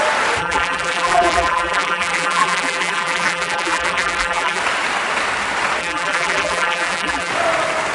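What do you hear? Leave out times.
Theatre audience applauding steadily, with a few voices calling out from the crowd.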